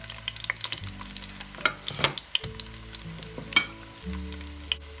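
Garlic cloves, dried guindilla chillies and slices of bread frying in olive oil in a steel pan: a light sizzle with scattered crackling pops as the bread goes into the hot oil.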